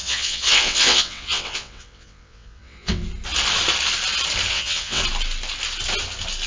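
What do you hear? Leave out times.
Foil wrappers of baseball card packs crinkling and tearing as the packs are ripped open by hand and the cards shuffled, in irregular bursts with a few dull knocks.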